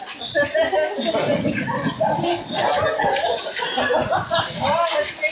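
Overlapping chatter of a small group of people talking at once, no single voice standing out.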